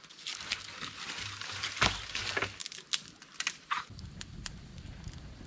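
Handling noises from a camp meal being served: scattered light clicks and knocks with some rustling, and a sharper knock about one and a half seconds in.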